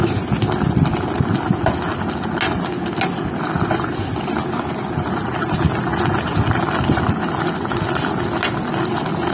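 Beef stew simmering in an electric pot, a steady bubbling hiss. A spoon stirs it, with several short sharp clicks against the pot.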